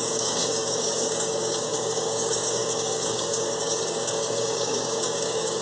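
Window air conditioner running with a steady hum and hiss.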